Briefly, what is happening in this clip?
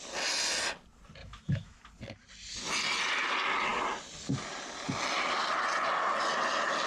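Aerosol spray can hissing in three bursts.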